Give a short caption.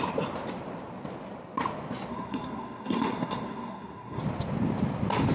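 Tennis rally.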